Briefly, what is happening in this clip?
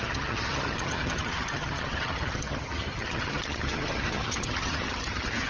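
Wind buffeting the microphone as a steady, heavy rumble, over a dense run of small clicks and rattles.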